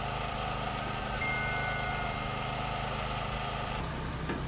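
Steady hum of a riverboat's diesel engine, with a brief thin high tone just over a second in. Near the end the sound changes to the boat under way on the river.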